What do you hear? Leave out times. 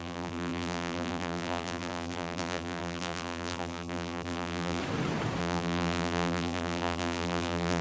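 A NOHAB diesel locomotive approaching over a steady hiss.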